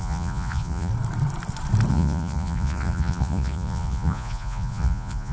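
Muffled, low rumbling water noise picked up by a camera held underwater, swelling unevenly, with scattered faint clicks and a faint steady tone.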